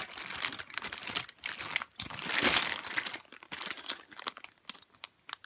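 Clear plastic bag full of Beyblade parts being handled, crinkling on and off, loudest about halfway through and dying away near the end.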